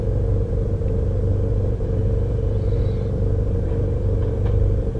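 Steady low engine hum of a vehicle idling, heard from inside its cab.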